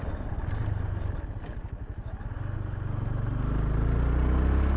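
Honda CB 300R's single-cylinder engine running under way as the motorcycle is ridden, a steady low engine note with road noise. It dips about one and a half seconds in, then grows louder and stronger through the second half.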